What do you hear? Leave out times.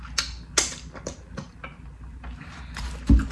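Close-up chewing and mouth sounds of someone eating boiled blue crab, with scattered small clicks and crunches from the shell.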